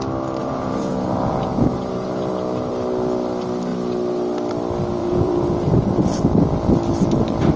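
Sentry 10V outdoor warning siren sounding a steady alert tone during its test. Wind buffets the microphone in the second half.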